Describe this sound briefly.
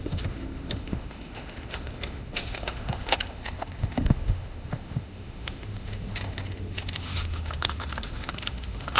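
Irregular light clicks and rattles of hands handling a caught bluegill and measuring it on a ruler, over a low steady rumble.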